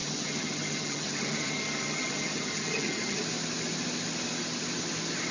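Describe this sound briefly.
MultiCam 3000 Series CNC router starting up and homing.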